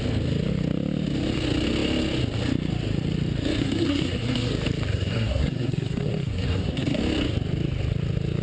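KTM dirt bike engine heard on board while riding a rough trail, its pitch rising and falling as the throttle is opened and eased off. Rattle and scrape from the bike going over the ground runs underneath.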